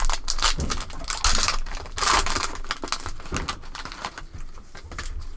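Foil wrapper of a 2017 Panini Prizm football card pack crinkling and tearing as it is ripped open. The crackle is densest in the first two and a half seconds, then turns quieter and sparser.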